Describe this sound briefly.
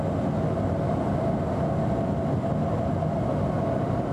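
Cabin drone of a de Havilland Twin Otter's two PT6A turboprop engines and propellers in cruise flight: a loud, constant roar with a low hum and a higher steady tone held at unchanging pitch.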